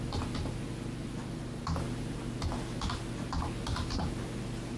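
Computer keyboard being typed on: a string of light, separate keystrokes at an uneven pace.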